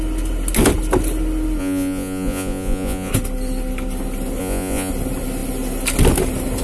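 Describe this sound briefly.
A fishing boat's engine-driven hydraulic longline hauler running with a steady hum.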